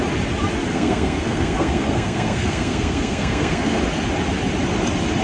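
Ocean surf breaking and washing up the beach: a steady, low rushing rumble with no pauses.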